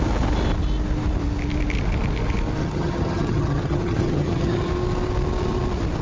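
Kawasaki Z1000SX's one-litre inline-four engine running at road speed under heavy wind buffeting on the microphone. Its note rises slowly and drops a little about five and a half seconds in.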